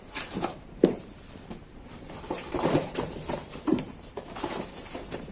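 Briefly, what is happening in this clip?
Ragdoll kittens play-fighting on a fabric sheet over carpet.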